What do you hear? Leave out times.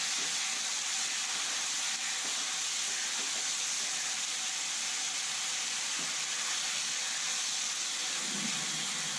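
Chopped onion tipped into hot tempering oil in a kadhai and frying.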